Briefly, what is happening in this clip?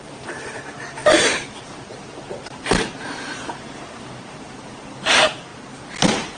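Two cats squaring off.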